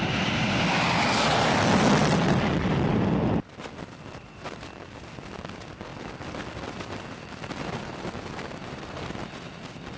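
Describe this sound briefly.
Military jets taking off in turn.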